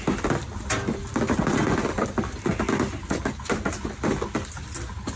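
Irregular patter of raindrops hitting close to the phone's microphone, scattered sharp taps with some handling rustle.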